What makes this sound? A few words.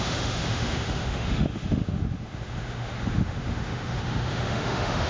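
waves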